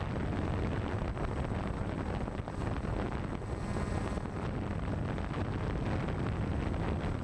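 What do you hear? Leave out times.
DJI Phantom quadcopter's motors and propellers running steadily in flight, heard through the GoPro on its own gimbal, with wind rushing over the microphone.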